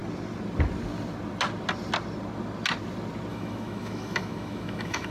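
Plastic LEGO bricks clicking as pieces are handled and pressed onto a model. A soft thump comes about a second in, then about six short, sharp clicks, the loudest near three seconds in.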